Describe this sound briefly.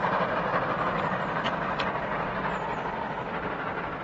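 Steam-hauled train with locomotives 01 509 and 52 8079 working up a steep grade, heard receding into the distance and fading steadily.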